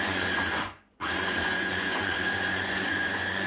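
Stick blender motor on its chopper bowl attachment, mincing chunks of raw chicken breast: a steady high whine that cuts out briefly about a second in and then starts again.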